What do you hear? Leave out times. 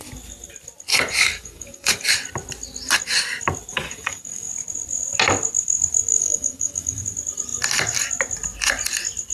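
Scattered knocks and clatter of a wooden cutting board and ingredients being handled.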